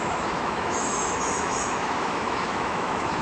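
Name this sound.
bird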